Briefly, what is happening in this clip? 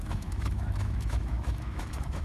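Hoofbeats of a horse trotting on sand-and-dirt arena footing, a quick steady run of hoof strikes over a low rumble.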